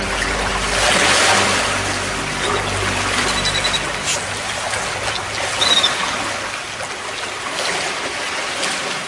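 Soft trickling, water-like noise with a brief louder swoosh about a second in. A few faint high chirps come through it, while low held tones fade out over the first half.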